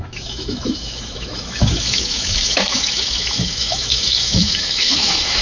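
Battered mangrove snapper fillets sizzling as they fry in a pan, a steady hiss that comes in suddenly and grows louder, with a few light knocks.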